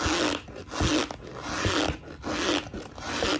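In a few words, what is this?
chewing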